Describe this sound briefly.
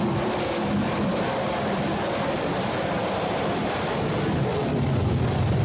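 A pack of 410 sprint cars racing past on a dirt oval, their 410-cubic-inch V8s running hard together in a loud, steady wash of engine noise.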